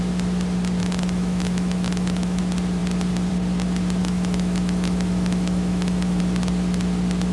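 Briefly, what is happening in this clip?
Steady static hiss with a constant low hum and a few faint steady tones, and nothing else: the empty soundtrack of a silent home-movie transfer.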